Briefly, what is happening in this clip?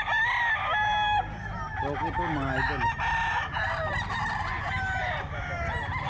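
Many roosters crowing one after another and over each other, call after call overlapping, over a steady low rumble.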